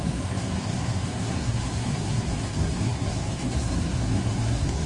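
Steady low rumble of vehicle engines idling and running, with no distinct events.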